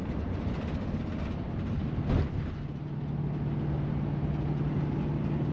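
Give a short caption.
Tiffin motorhome driving at highway speed, heard from inside the cab: steady road and engine noise.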